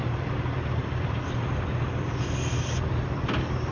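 Military vehicle's engine running with a steady low drone, and one sharp click about three and a half seconds in.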